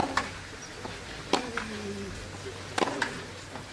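Tennis rally on a clay court: racket strikes on the ball three times, about one and a half seconds apart, each a sharp hit followed shortly by a fainter knock.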